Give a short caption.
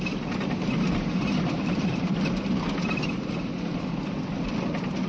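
Vehicle engine running steadily as it drives slowly over a rough, stony dirt track, heard from inside the cabin, with the crunch of tyres on gravel.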